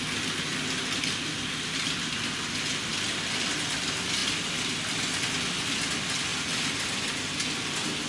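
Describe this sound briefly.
N-scale model trains running on the layout's track: a steady hiss of small wheels rolling on rails, with a faint low hum at times.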